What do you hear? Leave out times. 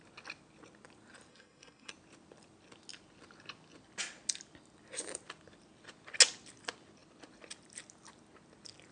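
Close-miked chewing and crunching of food, with many short sharp clicks and a few louder bites scattered through.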